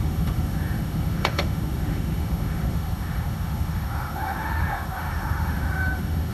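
A rooster crows once, a call of about two seconds starting past the middle and ending on a short held note. Two sharp clicks come about one and a half seconds in, over a steady low rumble.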